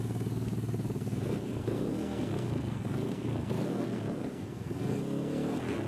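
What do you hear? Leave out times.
Vespa Sprint 150 scooter's single-cylinder four-stroke engine, freshly bored up with an oversize piston, running on a replacement fuel injector.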